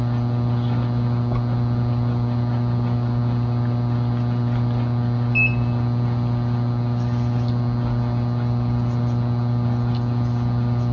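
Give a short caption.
Steady low electrical hum of a 400 W mercury vapor HX autotransformer ballast powering two 150 W high pressure sodium lamps in series.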